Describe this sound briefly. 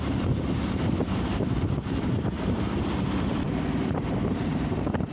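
Steady engine and road noise of a moving bus, heard from inside the bus, with some wind on the microphone and a few light rattles.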